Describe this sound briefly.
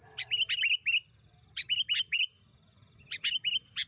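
Sooty-headed bulbul (kutilang) giving noisy, chattering calls.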